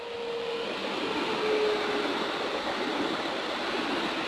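Modern passenger multiple-unit train passing close by at speed: a rising rush of wheels on rail that grows loud within the first two seconds and stays loud, with a faint hum that drops in pitch as it goes by.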